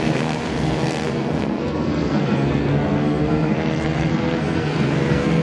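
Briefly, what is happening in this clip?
Several racing motorcycles run hard past the track side in a group, their engines revving. The pitch climbs and falls back repeatedly as they accelerate down the straights and ease off for the corners.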